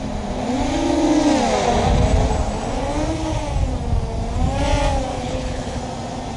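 Brushless motors and propellers of a small 260-size FPV racing quadcopter whining as it hovers and manoeuvres, the pitch rising and falling with the throttle.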